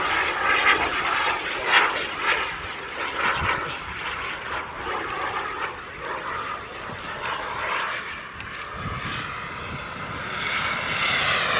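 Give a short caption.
JetsMunt M210 gas turbine of a 1/5-scale RC model Dassault Rafale jet flying.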